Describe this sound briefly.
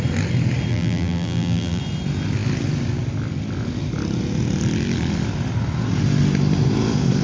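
Motocross dirt bike engines running hard on a dirt track, the engine note rising and falling again and again as the riders open and close the throttle.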